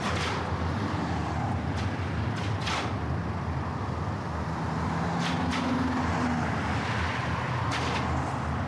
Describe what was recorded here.
Here are the cables inside the lamppost clanging in the wind as they sound when you pass by, with all the traffic and noise and wind from around as well as the magnificent clanking sound. Sorry about the wind, I was using a little wind fluffy on the EDIROL R-09 but the breeze was a bit much for it.